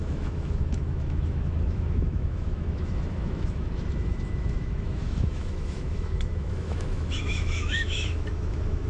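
Steady low rumble, with a brief high chirp about seven and a half seconds in.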